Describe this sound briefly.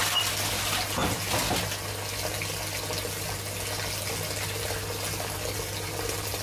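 Kitchen tap running into a sink filling with washing-up water, with a few sharp clinks and clatters of cutlery and dishes.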